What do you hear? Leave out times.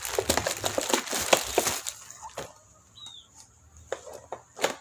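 Plastic packaging crinkling as a courier pouch is opened and clear plastic parts bags are pulled out and handled.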